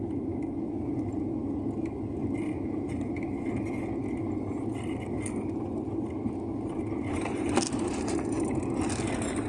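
Airliner engine and airflow noise inside the cabin, a steady rumble. A thump comes about seven and a half seconds in, after which the noise grows louder and harsher with hiss and rattling as the plane moves along the runway.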